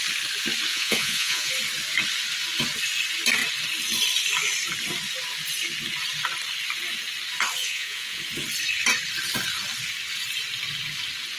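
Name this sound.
frying onions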